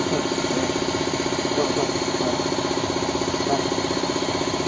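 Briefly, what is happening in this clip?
Steady drone of an engine idling in the background, with a few light metallic clicks and taps.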